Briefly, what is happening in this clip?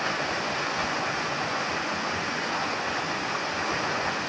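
Steady rushing of flowing river water.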